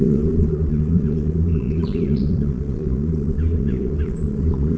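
A few faint, short bird chirps, some near two seconds in and more a little later, over a steady low outdoor rumble.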